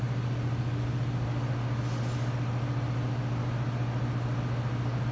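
Steady low machine hum from restaurant kitchen equipment.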